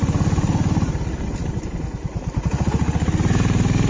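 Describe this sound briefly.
Motorcycle engine running while riding.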